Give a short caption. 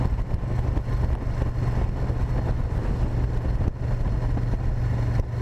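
Moto Guzzi Griso 8V SE's transverse V-twin running at a steady cruise, heard onboard with the rush of riding wind.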